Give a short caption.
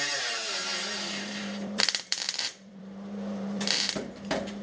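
Power tools working sheet steel during car-body fabrication.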